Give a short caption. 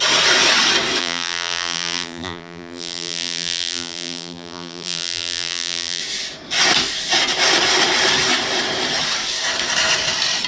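Paper core cutter slicing a spinning cardboard tube.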